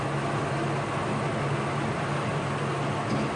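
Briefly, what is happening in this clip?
Metal-cutting lathe running with a steady mechanical drone of motor and gearing and a low, even hum, with a faint knock or two.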